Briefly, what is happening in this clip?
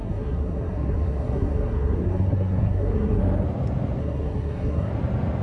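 Mercedes-Benz truck on the move.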